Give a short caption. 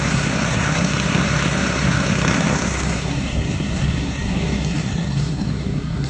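Small gasoline engine of a portable water pump running at a steady speed while it pumps water through a hose.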